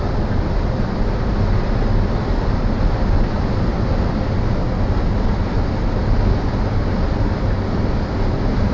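Steady road and engine noise of a car cruising on a motorway, heard inside the cabin: an even, low rumble of tyres and engine with no sudden events.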